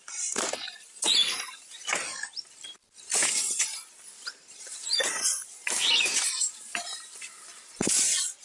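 Footsteps crossing a bamboo-pole footbridge and onto ground littered with dry leaves: a rhythm of crunching, creaking steps about one a second, with one heavy thump about seven and a half seconds in.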